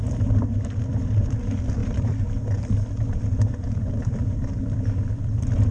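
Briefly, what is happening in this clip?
Mountain bike riding fast down a dirt forest trail: a steady loud low rumble of the tyres on the packed dirt and stones, with wind buffeting the bike-mounted camera's microphone.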